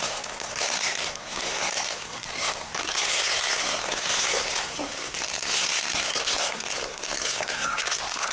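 Thin black plastic bag crinkling and rustling in irregular bursts as it is pulled open and folded back from a stack of plastic-wrapped packets.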